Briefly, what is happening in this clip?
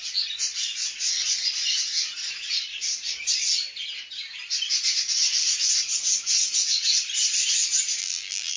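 Budgerigars chattering and warbling in a cage: a dense, continuous stream of rapid high chirps with a few brief lulls. It is budgie breeding-season chatter, the kind used to bring budgies into breeding condition.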